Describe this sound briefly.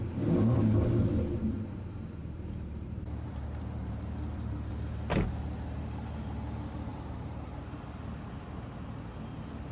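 Aston Martin V12 Vantage S's naturally aspirated V12 starting: a few faint clicks and chimes.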